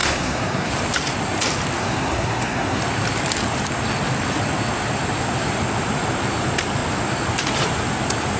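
A handful of short, sharp clicks, spread out over several seconds, over a steady hiss and a thin, steady, high insect drone.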